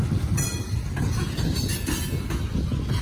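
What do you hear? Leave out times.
Coal train's freight cars rolling past on steel wheels: a steady, loud low rumble with irregular clacking over the rail joints and brief high-pitched wheel squeals.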